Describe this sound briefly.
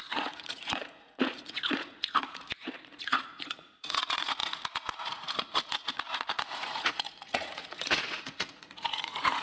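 Close-up crunching of chunks of freezer frost ice being bitten and chewed: a dense run of sharp cracks and crackles.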